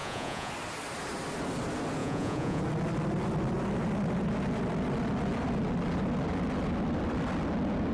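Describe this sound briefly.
Jet noise from F-15E Strike Eagle twin engines at take-off power as the jets take off one after another.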